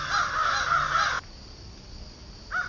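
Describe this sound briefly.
Rapid, harsh animal calls, each bout a quick run of rasping notes.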